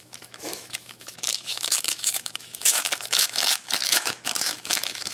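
Foil wrapper of a 2011 Panini Prestige football card pack being torn open and crinkled by hand. The crackling starts about a second in and dies away near the end.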